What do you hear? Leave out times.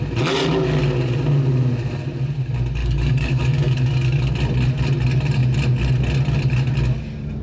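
A car engine running.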